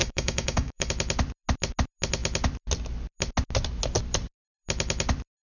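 Keyboard typing clicks: rapid key presses in short runs, with brief pauses between them, stopping about half a second before the end.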